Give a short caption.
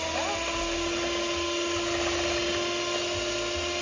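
Electric hand mixer starting up.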